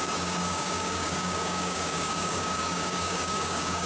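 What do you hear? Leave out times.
Sightseeing boat's engine running steadily underway: a low, even drone with a thin, steady high whine, over a constant rush of water and wind.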